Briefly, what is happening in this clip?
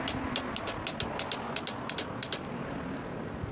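Ratchet wrench on an extension clicking as its handle is swung back and forth to turn a spark plug: scattered single clicks.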